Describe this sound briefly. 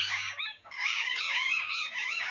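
Rose-ringed parakeets calling in a rapid, almost unbroken string of shrill squawks.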